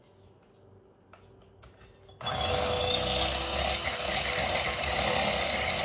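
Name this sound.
hand mixer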